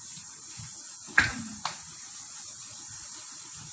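Two sharp knocks about half a second apart, the first much louder, over a steady hiss.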